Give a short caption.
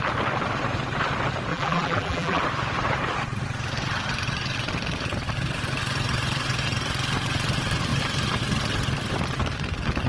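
A vehicle engine running steadily on the move.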